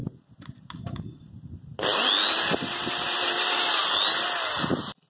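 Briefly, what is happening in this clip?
Corded electric drills boring holes through a wooden plank with a twist bit.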